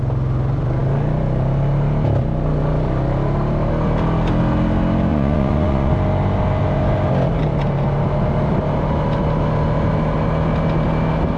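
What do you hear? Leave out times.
Honda FourTrax Foreman ATV engine running under way.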